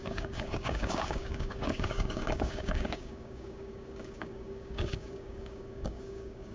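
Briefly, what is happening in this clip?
Clear plastic packaging crinkling and rustling as it is handled.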